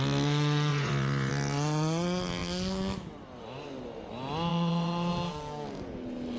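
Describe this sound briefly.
Small two-stroke engines of 1/5-scale gas RC trucks running, revving up and easing off again and again as they are driven.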